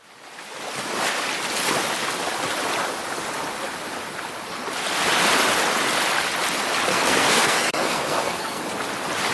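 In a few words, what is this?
ocean waves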